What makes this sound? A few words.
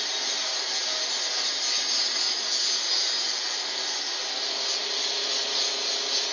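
angle grinder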